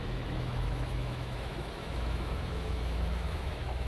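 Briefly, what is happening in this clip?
Steady city traffic noise: a continuous hiss with a low, uneven rumble underneath.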